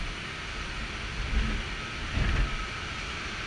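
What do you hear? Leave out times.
Steady, even roar of industrial process-plant machinery and airflow, with a faint steady whine.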